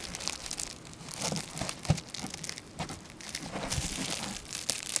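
Saran-type plastic cling wrap crinkling and crackling in irregular snaps as it is worked and pulled off a wet-painted plastic container.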